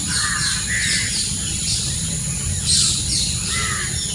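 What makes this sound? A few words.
birds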